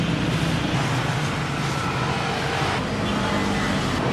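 Steady traffic and vehicle engine noise, an even hum without distinct events.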